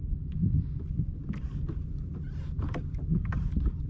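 Wind on the microphone with small waves lapping and splashing irregularly against a sit-on-top kayak's hull.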